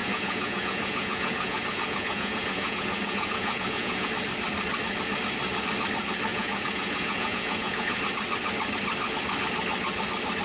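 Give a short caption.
Myford ML7 lathe running steadily with the four-jaw chuck spinning while a boring bar feeds into the workpiece: an even mechanical hum of motor, belts and gears with a constant high-pitched whine.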